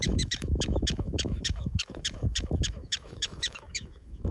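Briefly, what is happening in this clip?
Black-tailed prairie dogs calling.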